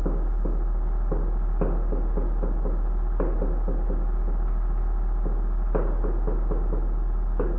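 Pen tapping and knocking on an interactive touchscreen board as small digits and fractions are written: irregular light taps, a few a second, over a steady low electrical hum.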